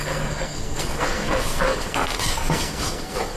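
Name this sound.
dog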